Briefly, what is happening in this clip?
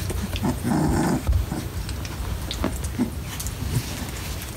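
Three-week-old Briard puppies stirring together.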